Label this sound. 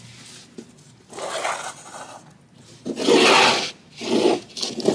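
cloth rubbing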